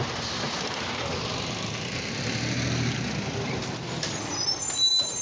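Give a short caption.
Automated side-loader garbage truck running as it works the street, its diesel engine steady while the lifting arm's hydraulics raise and dump carts into the hopper.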